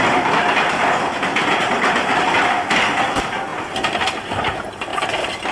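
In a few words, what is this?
roof tiles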